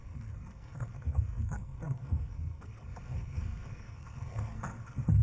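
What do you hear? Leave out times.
Outrigger canoe being paddled: a steady low rumble of water and wind buffeting against the hull-mounted camera, broken by a few sharp, heavy knocks.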